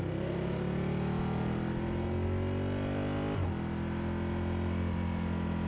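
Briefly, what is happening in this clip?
Motorcycle engine heard from on board while riding, with wind rush over the bike.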